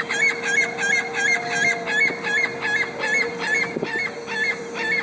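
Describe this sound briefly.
Ring-billed gull giving its long call: a rising opening cry.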